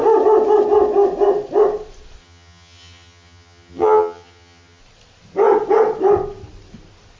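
Dog barking: a drawn-out call lasting about two seconds, then a single bark, then a quick run of three barks, with a faint last one near the end.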